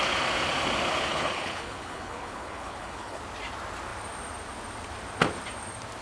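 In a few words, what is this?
car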